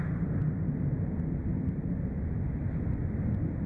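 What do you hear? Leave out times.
A steady, loud, low rumble runs throughout, with a few faint clicks of a putter striking golf balls.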